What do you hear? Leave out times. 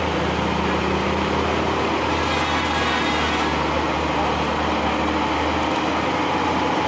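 Scania truck's diesel engine running steadily at low speed as it hauls a loaded trailer slowly round a bend, with a motor scooter passing close and other traffic behind.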